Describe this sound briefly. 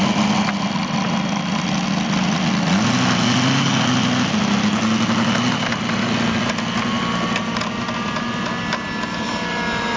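OS five-cylinder four-stroke glow radial engine of a 1/5-scale Westland Lysander model plane running loudly.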